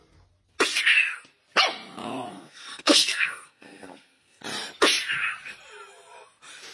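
A puppy making about five short, sharp sounds a second or so apart, each starting suddenly and fading within half a second.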